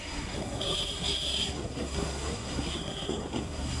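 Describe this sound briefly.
Busy city road traffic: a steady rumble of engines and tyres, with vehicle horns tooting briefly several times.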